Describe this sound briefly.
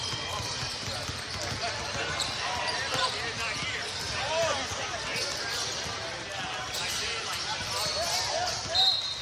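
Basketball game sounds in a large hall: a steady din of many indistinct voices, a ball bouncing on the court, and sneakers squeaking now and then.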